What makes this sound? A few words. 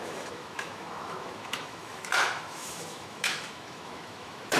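shotgun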